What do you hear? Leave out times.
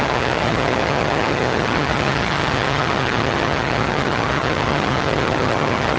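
Wind rushing over a wing-mounted camera on a Sonex light aircraft in flight.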